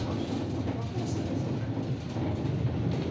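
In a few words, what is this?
tram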